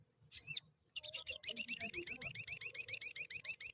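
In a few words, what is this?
sunbird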